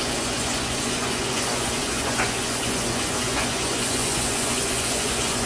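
Electric home treadmill running: a steady motor hum under the even whir of the moving belt, with a few faint light taps.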